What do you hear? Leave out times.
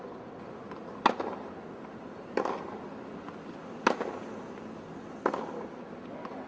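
Tennis ball struck by racquets in a rally.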